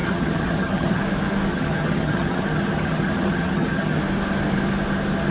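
Steady machine hum: a constant low tone over an even hiss, unchanging.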